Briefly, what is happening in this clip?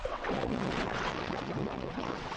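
Water splashing and churning in a cenote as someone gets into the water.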